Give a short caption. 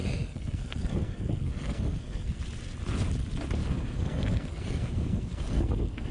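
Wind rushing over the microphone as a Vitus Sentier aluminium hardtail mountain bike rolls fast down a muddy dirt trail, with tyre noise and the bike rattling over bumps in many short knocks.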